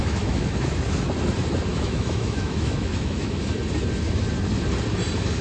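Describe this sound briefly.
Freight train cars rolling past at a grade crossing, wheels clacking over the rail joints with some wheel squeal and wind on the microphone.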